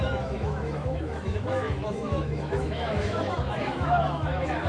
Canada do Porto, São Mateus da Calheta, Portugal - São Mateus
A summer celebration at São Mateus town.
10 August 2019, ~23:00